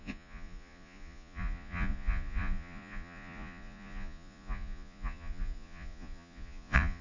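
Polo pony's hooves thudding on turf at a canter or gallop, with the saddle and tack knocking, heard from on the horse. A sharp crack stands out near the end, with a smaller one about half a second in.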